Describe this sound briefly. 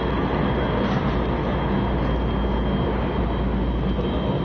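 Cabin noise of a CSR Zhuzhou AMY light-rail train running at speed: a steady, even rumble of wheels on track and running gear, with a thin, steady high-pitched tone over it.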